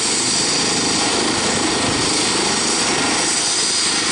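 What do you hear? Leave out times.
Eurocopter EC135 twin-turbine helicopter running on the ground with its rotors turning, before lifting off. A steady high turbine whine sits over the rotor noise, holding an even pitch and level.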